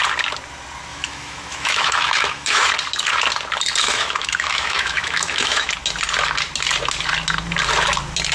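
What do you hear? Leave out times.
Mussels in their shells being tipped into a frying pan with shrimp and stirred, shells clattering and clinking against the metal pan and each other.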